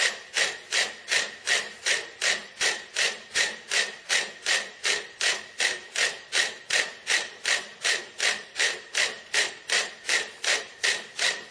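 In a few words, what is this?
metronome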